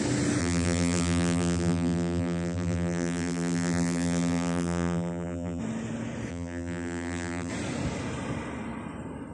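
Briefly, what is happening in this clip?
Street traffic passing close by.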